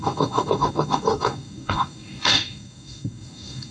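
A coin scratching the coating off a scratch-off lottery ticket in quick, even strokes, about eight a second, stopping after about a second and a half. A single sharp tap about two and a half seconds in is the loudest sound.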